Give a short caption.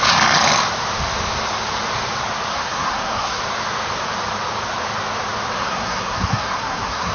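Steady wind noise on the microphone, with leaves rustling in the trees.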